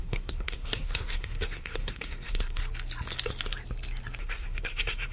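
Ice cube tapped and scratched with fingernails close to the microphone: rapid, irregular clicks with a scratchy stretch in the second half.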